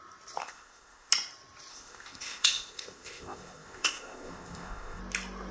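Soft wet handling of pounded yam fufu being pinched off and dipped into okra stew by hand, with a few sharp clicks. A low steady hum comes up from about three seconds in.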